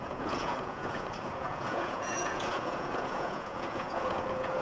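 A tram running close alongside, its rolling rail noise heard through a car's dashcam microphone over road noise, with brief high squeals about two and a half seconds in. A sudden louder rush of noise comes just before the end.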